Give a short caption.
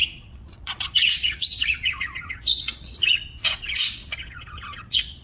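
Several pet budgerigars chirping and warbling in quick runs of short calls with brief pauses between them.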